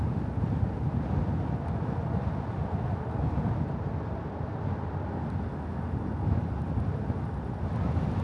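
Steady low rumble of wind buffeting the microphone of a small camera clamped to a moving car, mixed with tyre and road noise; slightly louder near the end.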